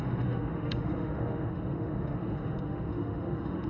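Steady low outdoor rumble, like wind on the microphone or distant city traffic, with one sharp tap about a second in.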